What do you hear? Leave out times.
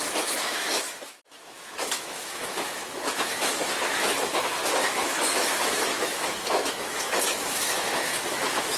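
Diesel multiple unit carriages rolling past at low speed, wheels clattering over rail joints and points.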